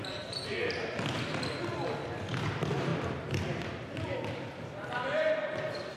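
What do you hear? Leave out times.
Futsal players' shouts and calls in a large sports hall, with the ball being kicked and bouncing on the wooden floor at intervals.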